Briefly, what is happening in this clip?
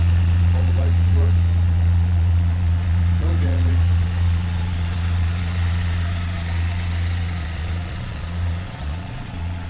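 Can-Am Spyder F3-S's 1,330 cc liquid-cooled Rotax three-cylinder engine idling steadily, just after being started.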